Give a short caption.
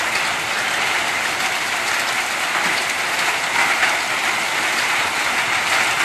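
Heavy rain pouring down and pattering on hard ground and surfaces, a steady dense hiss with many scattered sharp taps from individual drops.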